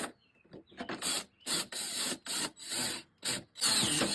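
Paintless-dent-repair slot bar levered against the inside of a car's rear quarter panel at the dog leg: about seven rasping scrapes of steel on metal, roughly one and a half a second, pushing the dented sheet metal up. The longest stroke, near the end, carries a squeak.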